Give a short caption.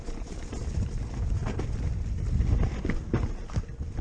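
Giant Stance E+ electric mountain bike descending a rough dirt trail at speed: the bike rattles and knocks over bumps, with many irregular clicks over a steady low rumble.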